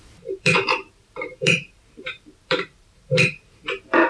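A series of about ten sharp metallic clicks and knocks at an irregular pace, from handling a brushless motor in the threaded tool used to pair its rotor and stator. The last two, near the end, are the loudest.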